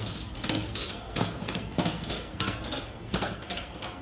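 Ratchet strap being tightened, its pawl clicking with each pull of the handle, about one stroke every two-thirds of a second.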